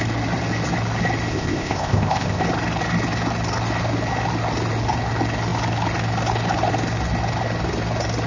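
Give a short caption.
Helicopter running on the ground with its rotor turning: a steady low hum under a constant high whine, unchanging throughout.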